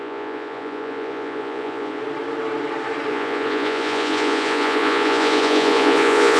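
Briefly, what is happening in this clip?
Union Pacific Big Boy 4014's steam whistle blowing one long chord, growing steadily louder as the locomotive approaches, with the rushing noise of the train building underneath.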